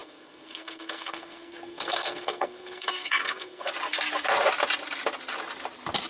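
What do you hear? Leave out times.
Rapid, irregular clicking and clattering of hands and a screwdriver working the metal shield and plastic back cover of an HP all-in-one PC as it is put back together, played back sped up. A faint hum that wanders in pitch runs underneath.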